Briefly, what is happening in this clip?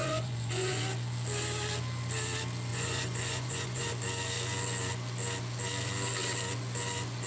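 Jeweller's rotary handpiece spinning a bur against the inside of a metal bezel cup, reaming out the seat for a cabochon.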